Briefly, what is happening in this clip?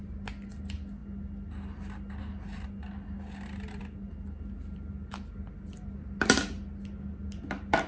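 Plastic caps of Posca paint markers snapping on and off.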